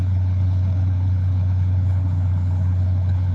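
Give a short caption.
Laverda Fiatagri 3650 combine harvester running steadily while it cuts and threshes wheat.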